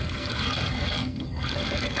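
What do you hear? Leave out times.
A small boat motor running steadily, a low buzzing hum under a hiss.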